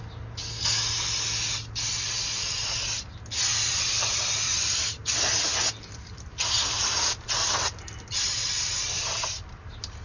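Aerosol brake cleaner spraying onto a truck's drum brake backing plate in a series of bursts, about seven, each up to a second or so long with short breaks between, stopping near the end.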